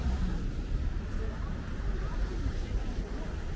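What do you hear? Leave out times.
Busy city street ambience: steady traffic on an adjacent multi-lane road, with indistinct talk from nearby pedestrians.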